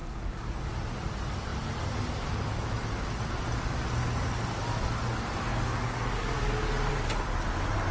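Road traffic noise: cars passing on the street, a steady low rumble that grows a little louder near the end.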